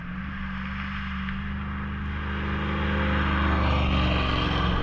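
A motor vehicle driving past, its engine hum and tyre noise growing louder to a peak about four seconds in.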